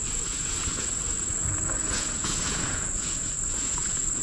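Insects shrilling in one steady high-pitched tone that never breaks, with faint rustling of grass underneath.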